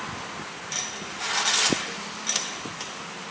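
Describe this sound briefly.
Hinged lever blade of a manual tender-coconut cutting machine slicing the husk off a green coconut.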